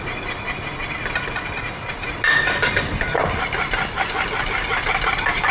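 Wire whisk beating béarnaise sauce in a stainless steel saucepan, a steady rapid clatter of the wires against the pan. The clarified butter has been added to the egg-yolk base and the sauce is being whisked into an emulsion. A sharper knock comes about two seconds in.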